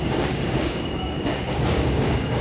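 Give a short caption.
New York City subway trains passing at speed along a platform, wheels clacking rapidly over rail joints under a heavy rumble, with a thin high-pitched whine.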